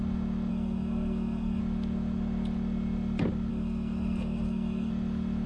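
A steady low mechanical hum like a running engine, with one sharp knock about three seconds in.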